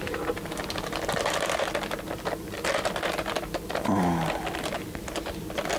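Clear plastic sleeve rustling and crackling in quick, irregular small clicks as a rolled poster is worked out of it by hand. A brief grunt of effort comes about four seconds in.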